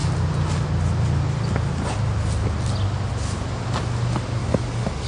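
Footsteps walking on dirt and grass, scattered soft steps and scuffs over a steady low rumble on the microphone.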